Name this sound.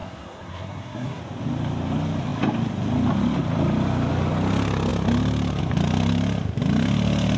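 car engine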